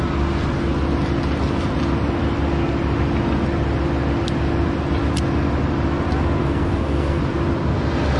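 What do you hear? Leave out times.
An engine running steadily at constant speed, a low drone with a hum, with a few light metal clicks from the climbing and rigging hardware now and then.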